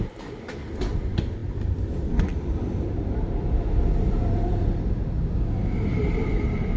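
MTR Tuen Ma Line IKK-Train electric multiple unit running past close by, with a steady, dense rumble of wheels on rail. A run of sharp clicks comes through in the first two and a half seconds, and a thin high whine comes in about six seconds in.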